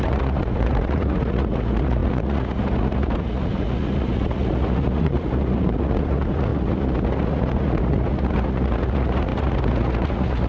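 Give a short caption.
Steady wind buffeting a microphone mounted on the outside of a moving Mahindra Bolero, over the vehicle's road and engine noise as it drives along.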